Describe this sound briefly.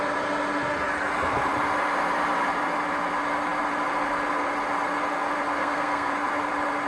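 Handheld electric heat gun running steadily, its fan giving a steady whine over a rush of blown air.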